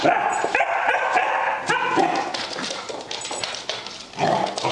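Basset hound puppy barking and yipping in a quick run of high calls, easing off around three seconds in and picking up again near the end.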